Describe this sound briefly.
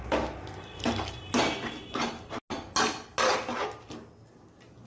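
A metal utensil stirring soup in a metal pot, clinking and knocking against the pot's side in a string of irregular taps.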